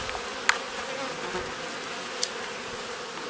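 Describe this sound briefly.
Honeybees buzzing at the hive entrances: a steady hum of a busy colony flying in and out.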